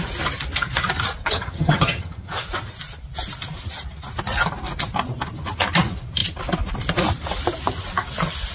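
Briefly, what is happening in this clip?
Cardboard packaging and bubble wrap being handled: irregular rustling, rubbing and sliding of cardboard over a low rumble.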